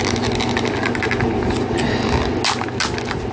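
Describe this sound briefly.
Hands peeling the sticker wrap off a 5 Surprise Mini Brands plastic capsule ball and handling its plastic shell: scattered crinkles, taps and clicks over a steady low hum.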